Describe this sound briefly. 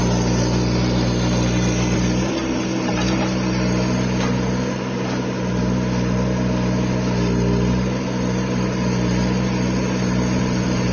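Hitachi Zaxis 19U mini excavator's diesel engine running steadily as the machine works, the low end dipping briefly a few times.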